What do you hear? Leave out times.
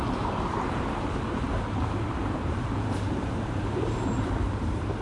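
Streetcar running along street track: a steady low rumble of motors and wheels.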